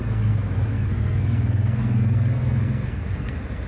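A low rumble that swells about half a second in and fades out just after three seconds.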